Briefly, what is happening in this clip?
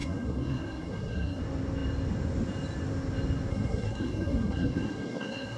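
An Amtrak passenger train led by a GE P42DC diesel locomotive approaches, its engine and wheels making a steady low rumble.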